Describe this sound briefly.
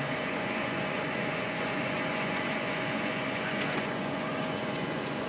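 Fire engine running steadily, a constant mechanical drone with a few held tones, mixed with scattered snaps and crackles from the burning house.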